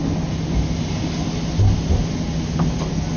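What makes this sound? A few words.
griddle scraper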